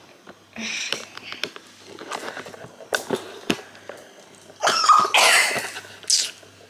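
Scattered small clicks and knocks, then three loud, short, breathy bursts of noise in the second half.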